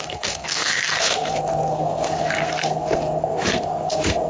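Glossy slime being squeezed and folded by hand, giving sticky clicks and small pops: a quick run of them in the first second or so, then a few single clicks near the end.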